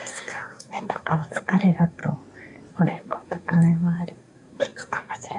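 Whispered, close-up conversation between a massage therapist and her client: soft speech that breaks off into short pauses.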